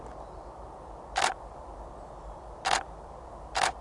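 Camera shutter firing four single frames, each a short sharp click. The last two come in quick succession.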